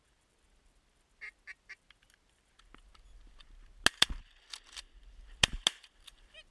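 Shotgun shots at ducks: two quick pairs of loud cracks a second and a half apart, with fainter cracks between them. Earlier come three short duck quacks.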